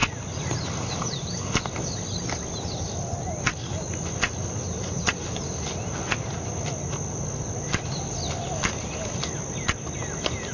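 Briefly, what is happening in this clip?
Hand pruning shears snipping the leaves off mango scion wood.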